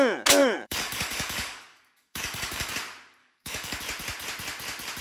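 Heckler & Koch MP5 9mm submachine gun, fitted with a muzzle suppressor, firing three short bursts of rapid full-automatic fire. Each burst dies away in echo.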